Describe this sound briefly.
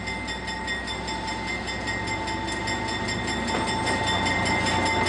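White Pass & Yukon shovel-nose diesel locomotives approaching slowly and drawing past close by, their engine hum growing steadily louder.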